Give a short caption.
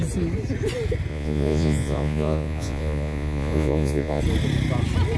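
Several people talking over one another, in a language the transcript did not catch, over a steady low rumble of vehicle engine noise.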